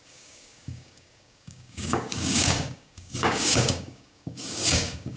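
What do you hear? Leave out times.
Kitchen knife cutting crisp apple.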